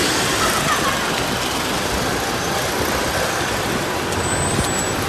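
City street ambience: a steady rumble of road traffic, with wind buffeting the microphone.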